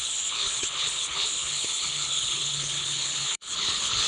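Electric angle grinder with an abrasive disc running at speed, grinding down the wooden handle scales of a knife; its high whine wavers as the disc bites and eases off. The sound cuts out for a split second about three and a half seconds in, then the grinder is heard again.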